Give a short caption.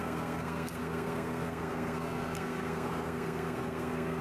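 Engine of a wooden passenger boat running steadily under way, a constant low drone with a hum, joined by a few brief clicks.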